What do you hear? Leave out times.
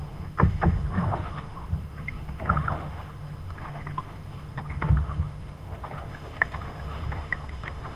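Kayak paddle strokes dipping into calm water, with splashing and water dripping off the blades.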